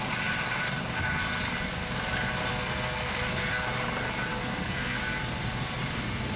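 A large engine running steadily, with a continuous low hum.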